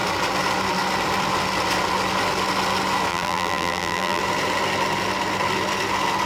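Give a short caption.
Electric countertop blender running at a steady speed, blending cucumber, mint and water into a smooth liquid.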